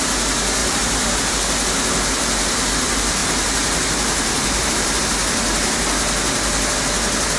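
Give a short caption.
Automatic atta chakki flour mill plant running: a steady, unbroken mechanical noise of its motors and grinding machinery, with a low rumble underneath and no change in pitch or level.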